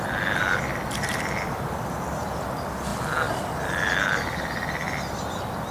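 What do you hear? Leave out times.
Steady outdoor background noise with a few short animal calls.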